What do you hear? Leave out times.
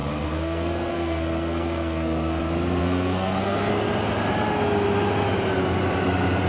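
Heavy diesel engine of maize-silage farm machinery running hard and steady.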